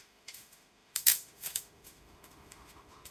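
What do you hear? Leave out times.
Dry brushwood twigs rustling and cracking as they are handled and pushed into a clay tandoor oven pit, in irregular sharp snaps with quieter rustling between.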